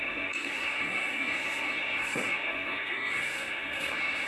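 Steady high-pitched electrical whine with a faint buzz underneath: background room tone, with a few faint ticks.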